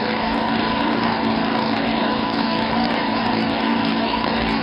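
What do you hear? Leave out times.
Saito 50 four-stroke single-cylinder glow engine spinning an 11x7 propeller, running steadily with its needle set incredibly rich, as is usual for the first tank while a new piston ring runs in.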